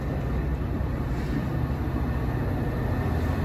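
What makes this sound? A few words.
commuter train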